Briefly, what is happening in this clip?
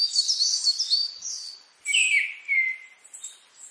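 Birds singing, with many quick high chirps and twitters throughout.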